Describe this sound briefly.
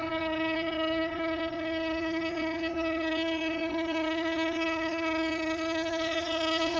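WAP7 electric locomotive's air horn blowing one long, steady blast as the train approaches at high speed.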